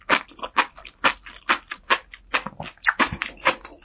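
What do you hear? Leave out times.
Close-miked chewing of popping flying fish roe (tobiko) and sea grapes: dense, rapid little pops and crunches between the teeth.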